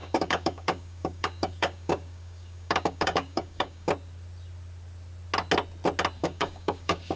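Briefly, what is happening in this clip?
Fingertips tapping and drumming on the plastic casing of a Canon all-in-one printer, in quick irregular runs of taps broken by a couple of short pauses, over a steady low hum.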